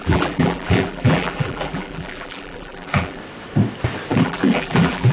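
A series of about a dozen irregular dull thumps and knocks, bunched in two flurries with a short lull in between.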